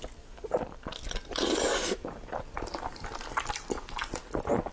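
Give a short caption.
Close-miked eating sounds: noodles in thick black bean sauce being slurped up and a sauce-glazed piece of grilled fish being bitten into, with wet chewing in between.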